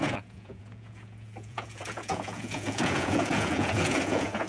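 Wrecked Mitsubishi Canter truck cab, crumpled sheet steel, being dragged off its chassis: scraping, knocking and crunching metal, loudest in a long crunch over the last two seconds. A steady engine hum runs underneath.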